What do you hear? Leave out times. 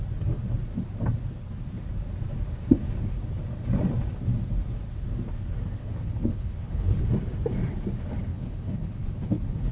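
Low rumble inside a car rolling slowly on Continental TS860 winter tyres over rutted snow and slush, with scattered knocks and thumps as the tyres and suspension hit the ruts.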